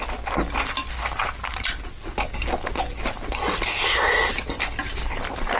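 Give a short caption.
Close-miked eating of chewy instant noodles: steady wet chewing and mouth smacks.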